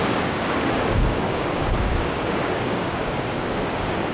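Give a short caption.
Heavy storm surf of 20-foot seas breaking on a rocky shore: a steady rushing wash of breaking water. A few brief low thumps of wind buffeting the microphone stand out now and then.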